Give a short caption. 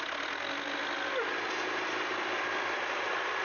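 LKT 80 forestry skidder's diesel engine running steadily as the machine drives along the trail.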